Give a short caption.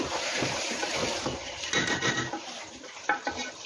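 Wooden spatula stirring half-cooked biryani rice in a hot nonstick pan, repeated scraping strokes over a steady hissing sizzle from the simmering liquid.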